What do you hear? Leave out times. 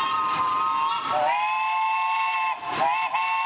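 Narrow-gauge steam locomotive's whistle sounding a long, chord-like blast.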